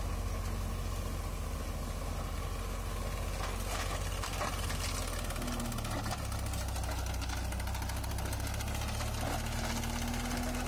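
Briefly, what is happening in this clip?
Tractor diesel engine running steadily under load while driving a PTO-powered mulcher that shreds standing pearl millet stalks.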